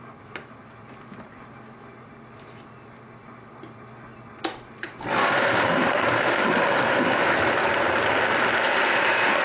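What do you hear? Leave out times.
A few sharp knocks and clicks.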